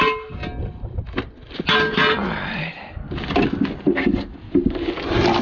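Metal tools and parts clanking and scraping as they are handled, several sharp metallic clanks with brief ringing, the first right at the start and another about one and a half seconds in.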